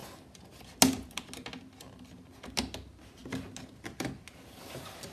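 Plastic clicks and knocks from a laptop's plastic bottom case being pried loose with a guitar pick and shifted on a table. The clicks are irregular, with a sharp one about a second in and several softer ones later, and faint scraping between them.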